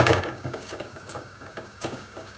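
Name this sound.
spatula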